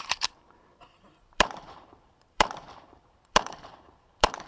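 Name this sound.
pistol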